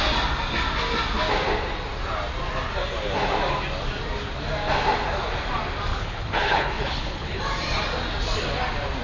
大台中環保市場, Beitun Dist., Taichung City - Flea market
Walking through the Flea market